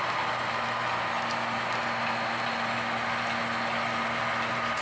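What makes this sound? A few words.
model train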